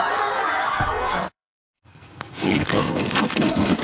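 A loud, steady roar that starts abruptly and cuts off after about a second and a half. After a brief silence, a different, noisier stretch of sound begins.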